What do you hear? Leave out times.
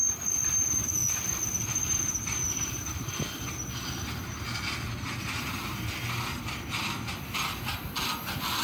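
Double-stack container train's well cars rolling past, a steady low rumble of wheels on rail.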